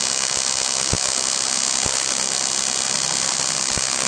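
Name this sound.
TIG welder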